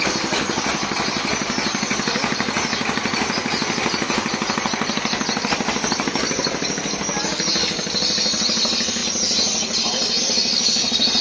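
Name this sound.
boat engine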